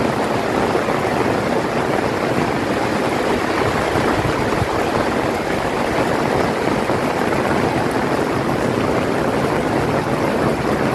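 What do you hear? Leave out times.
Heavy rain falling steadily, a continuous even hiss.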